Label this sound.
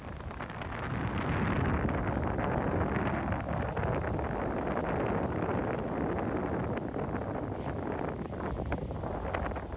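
wind and surf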